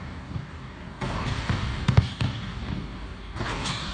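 A basketball bouncing on a hardwood gym floor in a string of irregular dribbles, the loudest just after two seconds in, with a couple of brief high sneaker squeaks.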